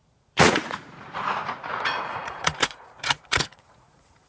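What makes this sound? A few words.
rifle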